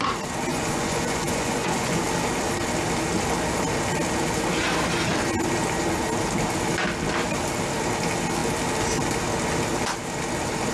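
Steady hiss with a faint low hum, broken by a few light knocks of a wooden cutting board and kitchen things set down on a countertop, the first about half a second in.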